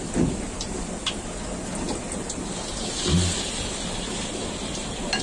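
Cooking oil sizzling steadily in a large wok over a wood fire, heated for frying battered tempeh, with a few sharp pops and a short swell of louder sizzling a little past halfway.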